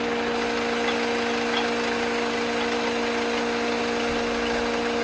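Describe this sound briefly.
A small motor, probably the tug towing the helicopter, hums steadily on several held tones.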